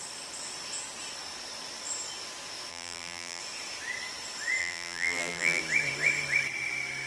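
Insects trilling steadily in high, faint tones, as on a summer evening in the woods. From about four seconds in, a run of short repeated chirps joins them, coming faster and louder toward the end, over a low steady hum.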